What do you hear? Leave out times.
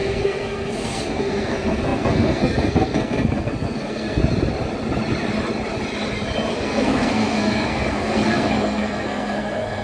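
Civil engineer's train of yellow track wagons and a Matisa track machine rolling past behind a Class 66 diesel locomotive, wheels rumbling and clattering on the rails. The noise fades as the train draws away.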